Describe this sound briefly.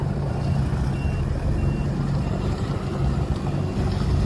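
Diesel engines of a dump truck and small crawler bulldozers running.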